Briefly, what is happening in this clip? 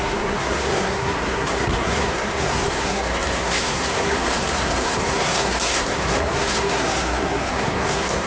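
Pork and vegetables simmering in a stainless pot, with irregular spells of fine crackling and sizzling over a steady hum.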